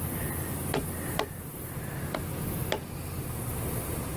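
Four short, sharp knocks on timber, in two close pairs, the first about a second in.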